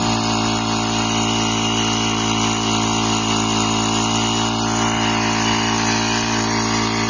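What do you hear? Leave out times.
Neptune PW-768 power sprayer's small four-stroke single-cylinder engine (31.5 cc) running steadily at constant speed, driving its pump while the hose gun sprays.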